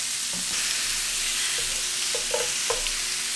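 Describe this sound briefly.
Slices of meat sizzling on a tabletop grill pan, a steady hiss that slowly eases.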